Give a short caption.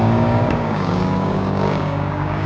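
Two tuned Audis, a 1000 HP Audi TT R30 Turbo and an Audi RS6 Avant, at a drag-race start.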